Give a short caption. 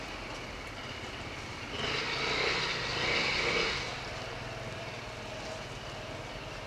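Street traffic under a steady low hum.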